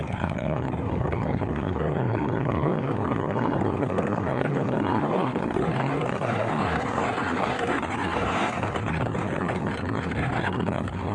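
Loud, steady rush of wind and road noise from a vehicle driving at speed, with wind buffeting the microphone.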